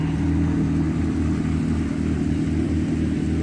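Supercar engine running steadily at low revs, a deep even note with no revving.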